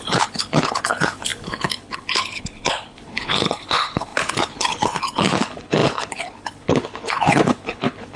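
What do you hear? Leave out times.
Hard clear ice being bitten and chewed.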